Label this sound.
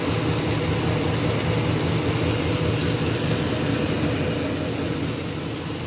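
bag making machine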